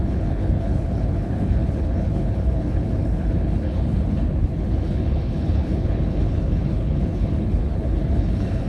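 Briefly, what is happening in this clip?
Heard over the wing inside the cabin of a Boeing 737-300: its CFM56-3B2 turbofan engines running with a steady, heavy low rumble as the airliner rolls on the ground.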